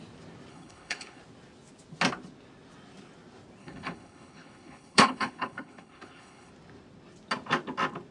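Bench vise being closed to press a white plastic part into a steel tube: a series of sharp clicks and creaks, a few single ones, then quick clusters around the middle and again near the end.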